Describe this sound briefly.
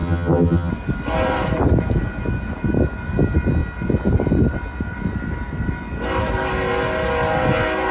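Distant locomotive horn on a freight train.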